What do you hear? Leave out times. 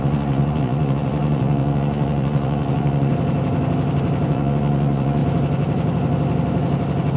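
Kia Granbird Sunshine coach's 425 PS Powertec straight-six VGT turbo diesel running steadily at cruise, heard from inside the passenger cabin along with road noise.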